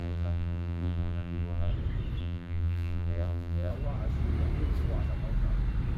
Vendors, breakfast, Bird call, Traffic sound, Binaural recordings, Sony PCM D100+ Soundman OKM II